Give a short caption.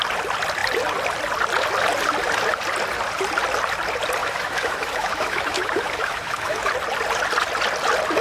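Shallow stream flowing over rocks, a steady rushing trickle.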